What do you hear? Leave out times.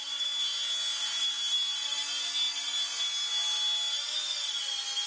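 Small electric RC helicopter in flight: brushless motor and four-blade rotor giving a steady high whine over a hiss. The whine wavers slightly in pitch now and then as the throttle and rotor load change during manoeuvring.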